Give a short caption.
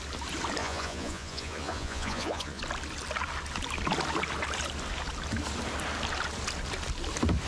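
Kayak paddles dipping and pulling through calm seawater, with splashing and water dripping off the blades, over wind rumbling on the microphone.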